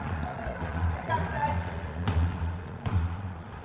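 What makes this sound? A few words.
volleyball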